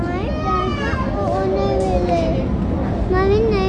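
Young children's high-pitched voices, talking and calling out without clear words, some sounds drawn out, over a steady background hum.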